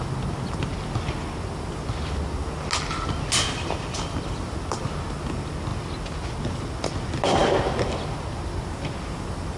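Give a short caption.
Softball bat hitting fastpitch softballs in batting practice.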